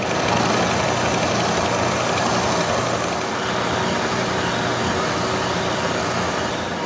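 Benchtop oscillating belt sander running steadily while a wooden bow limb-tip overlay is held against the sanding belt to shape it.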